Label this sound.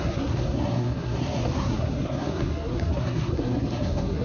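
boat engine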